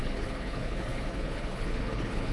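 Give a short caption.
Fendt Vario tractor heard from inside its cab while driving: a steady low engine drone, with tones gliding up and down as the engine speed changes.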